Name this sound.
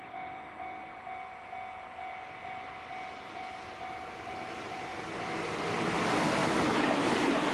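train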